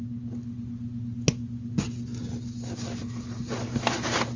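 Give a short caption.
Handling noise from a rubber gas mask and its metal fittings being turned over by hand: a few sharp clicks and short spells of rustling and scraping, over a faint low steady hum.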